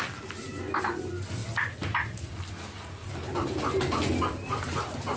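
Young domestic turkeys (poults) feeding together: short high peeps and chirps and low purring calls, with sharp pecking clicks as they eat from the bowl.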